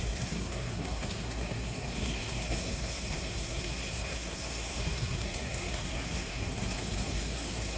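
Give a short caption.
Flux-cored arc welding on thin steel plate: a steady, dense crackle and hiss from the arc, over a steady low hum.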